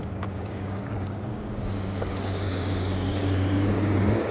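Jet ski engine passing across the water, a whining drone that grows louder through the second half, its pitch sliding down slightly near the end.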